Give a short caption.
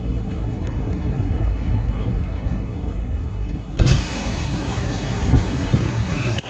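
A car running, heard from inside the cabin, across short phone clips cut together.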